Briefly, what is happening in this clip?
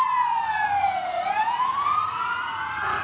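Several emergency sirens on passing fire trucks wailing at once, their rising and falling pitches overlapping, over the low running of the trucks' engines.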